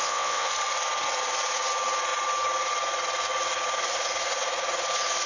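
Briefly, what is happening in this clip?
Film projector running.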